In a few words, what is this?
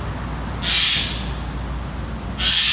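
magpie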